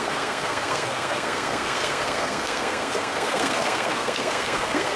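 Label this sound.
flowing water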